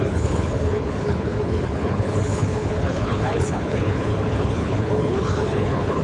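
Steady low rumble of a moving walkway and the hall around it, with a murmur of distant voices.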